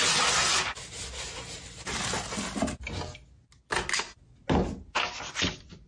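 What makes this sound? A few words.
stapler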